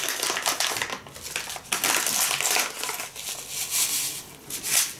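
Crinkling of a foil spice packet, handled and shaken as dried rosemary is poured out of it into a bowl, in several short bouts.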